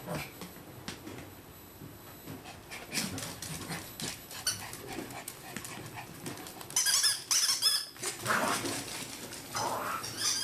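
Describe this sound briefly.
Pomeranian at play during a bout of zoomies.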